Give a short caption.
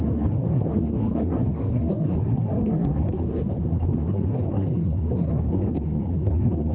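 Steady low rumble of an Airbus A321's jet engines and rushing airflow, heard from inside the passenger cabin as the airliner climbs out after takeoff.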